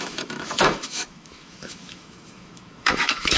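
Clicks and light knocks from handling a chrome-trimmed dash bezel and its fittings on a workbench: a short breathy hiss right at the start, one sharp click about half a second in, and a few knocks near the end.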